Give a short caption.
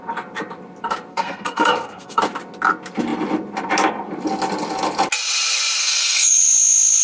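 Scattered metal clicks and knocks as a steel rod is fitted into a metal lathe's three-jaw chuck.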